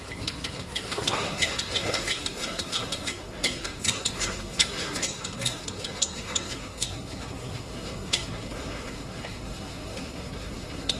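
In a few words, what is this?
ratchet wrench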